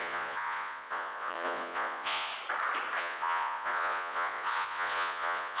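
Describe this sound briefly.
Table tennis rally.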